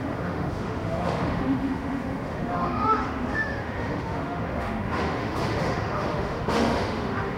Calçadão de Londrina: Passagem de estudantes e comércio fechando - Passagem de estudantes e comércio fechando / Students passing and closing trade
Panorama sonoro: grupos de estudantes passava pelo Calçadão no fim de tarde, após o término das aulas, enquanto portas de aço das lojas estavam sendo fechadas. Um caminhão equipado com caixas de som passava por uma das ruas anunciando título de capitalização com grande intensidade.
Sound panorama: Groups of students passed the boardwalk without end of afternoon, after the end of classes, while steel doors of the stores where it is closed. An equipment truck with loudspeakers passed by one of the streets announcing capitalization title with great intensity.
- Centro, Londrina - PR, Brazil, 10 May 2017, 17:50